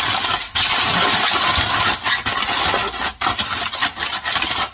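Aluminum foil crinkling and crackling as it is pressed down and crimped around the rim of a disposable aluminum pan. The crinkling is dense at first, then comes in separate crackles and clicks.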